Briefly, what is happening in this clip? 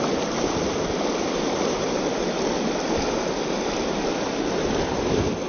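Fast mountain river rushing steadily over rocks.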